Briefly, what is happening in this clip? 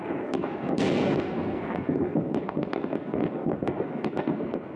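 Fireworks display: a continuous stream of crackling and popping from aerial shell bursts.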